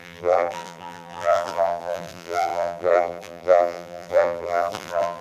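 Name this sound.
puppy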